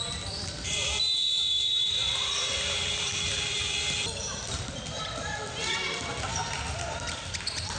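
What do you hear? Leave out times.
Basketball game on a hardwood gym court: a ball dribbling, players' footwork and voices calling out, echoing in the large hall.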